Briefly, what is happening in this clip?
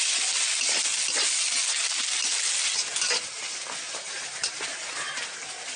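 Chopped onions hitting hot mustard oil in a kadai and sizzling as they fry, stirred with a spatula that scrapes the pan in repeated strokes.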